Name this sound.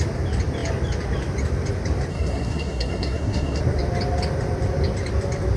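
background rumble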